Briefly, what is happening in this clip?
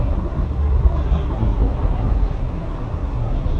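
Small birds chirping and calling again and again over a steady low rumble, with an occasional faint sharp tick.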